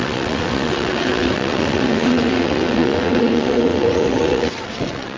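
Street traffic: a motor vehicle running with a steady low hum that cuts off suddenly about four and a half seconds in. Near the end, aluminium foil crinkles around the sandwich as it is bitten.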